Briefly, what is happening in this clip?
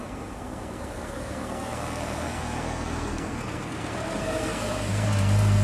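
Mini cars, a classic Mini and a newer-generation Mini among them, driving slowly past one after another with engines at low revs.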